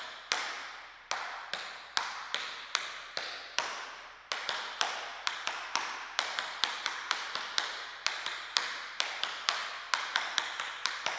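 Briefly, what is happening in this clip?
Metal taps of tap shoes striking a wooden floor in a run of shuffle steps.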